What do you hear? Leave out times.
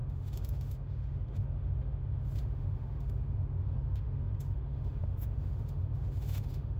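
Steady low rumble of an idling truck engine heard inside the cab.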